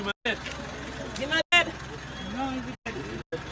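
People talking and a laugh, over a steady low hum. The sound cuts out abruptly for a split second four times.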